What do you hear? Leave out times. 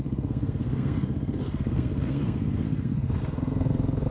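Dirt bike engine running under load, its pitch rising and falling again and again as the throttle is worked.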